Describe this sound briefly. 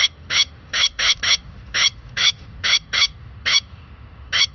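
Masked lapwing alarm calls.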